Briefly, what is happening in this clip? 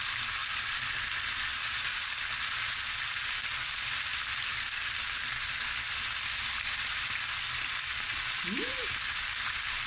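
Raw boneless chicken thighs sizzling steadily in hot oil in a stainless steel frying pan.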